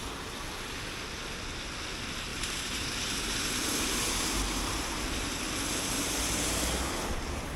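Riding noise from a mountain bike on wet, slushy road: a steady tyre and road hiss with wind buffeting the microphone, swelling in the middle, and a low thump or two near the end.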